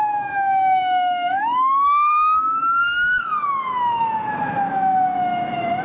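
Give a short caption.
Mercedes-Benz Atego fire engine's diesel engine running and growing louder as it pulls out.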